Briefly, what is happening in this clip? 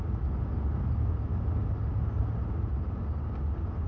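Steady low rumble of a moving car heard from inside the cabin.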